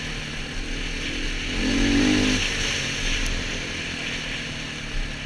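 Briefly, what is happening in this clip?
KTM enduro motorcycle engine heard from the rider's helmet, its pitch rising and falling over and over as the throttle is opened and closed on a rough dirt track, with wind hissing over the microphone.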